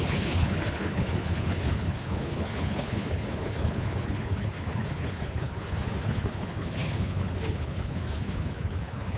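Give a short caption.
Mixed freight train, CSX Q410, rolling past on the near track: a steady rumble of freight cars' wheels on the rails.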